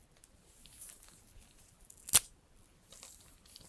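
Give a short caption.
Nitrile-gloved hands handling a coiled USB-C charging cable and a small plastic USB-C adapter.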